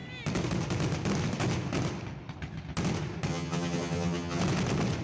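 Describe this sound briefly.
Aerial firework shells bursting in a rapid, dense barrage.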